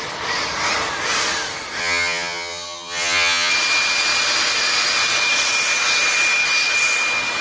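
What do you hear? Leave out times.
Handheld electric air blower fired in many short bursts, its motor whining up to speed and winding down each time.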